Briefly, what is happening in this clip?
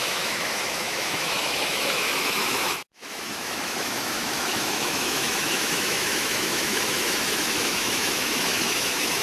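Rushing water of a rocky forest stream, white water tumbling over stones in a steady, even rush.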